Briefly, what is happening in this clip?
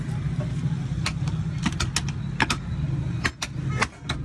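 Butcher's knife and cleaver knocking sharply and irregularly against beef and a wooden chopping stump as the meat is cut from the bone.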